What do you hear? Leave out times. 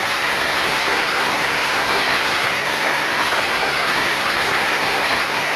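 Water rushing and splashing down a small rocky cascade close by, a steady, loud white-water rush.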